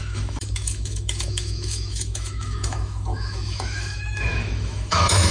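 Metal spoon and small wire whisk stirring gelatin powder into hot water in a small ceramic bowl to dissolve it: quick, light clicks of metal against the bowl, with one louder clatter a little past four and a half seconds in.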